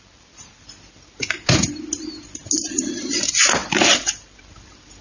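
Tarot cards being handled on a table: short clicks and papery rustles as the cards are slid and gathered, with long fingernails tapping against them.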